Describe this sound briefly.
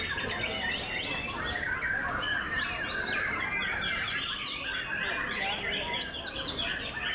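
White-rumped shamas singing without a break: a dense, overlapping stream of fast whistles, trills and harsh notes from several caged contest birds at once, the nearest bird among them.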